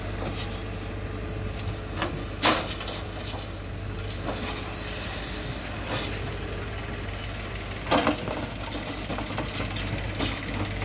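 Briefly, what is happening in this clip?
Bull SuperSmart backhoe loader's diesel engine running steadily under load as its bucket digs into hard, stony soil, with a mid-pitched whine that comes and goes and several sharp knocks and clatters of the bucket against rock.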